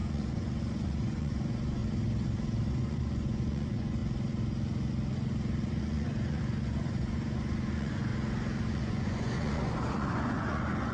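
Street traffic: a steady low engine hum throughout, and a car passing about nine seconds in, its tyre noise swelling and fading.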